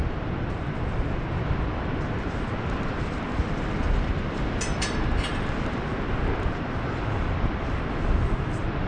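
Wind buffeting the camera microphone high up in the open, a steady, uneven low rumble. Around halfway through, a brief high metallic clinking of climbing hardware.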